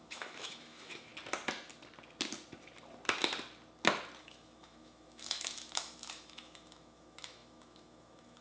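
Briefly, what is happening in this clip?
Boiled crawfish shells being cracked and peeled apart by hand: scattered crisp cracks and crackles, coming in clusters with pauses.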